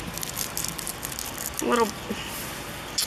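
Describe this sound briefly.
Hands working onion sets into loose garden soil: scattered light crackles and taps over a steady low background rumble.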